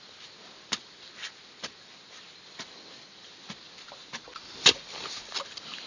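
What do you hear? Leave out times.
Wooden pole jabbed again and again into damp clay soil to dig a small hole: a run of sharp thuds and scrapes.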